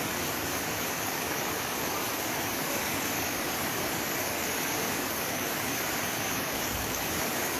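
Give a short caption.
Heavy rain falling, a steady, even hiss with no breaks or single drops standing out.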